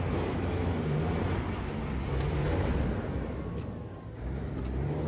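Old Detroit diesel engine in an International truck pulling hard under acceleration, with a high whine that climbs and then falls twice as the revs rise and drop. The engine note dips briefly about four seconds in, then picks up again.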